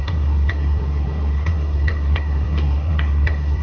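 Suspense score: a low pulsing drone with sharp, clock-like ticks about two to three times a second.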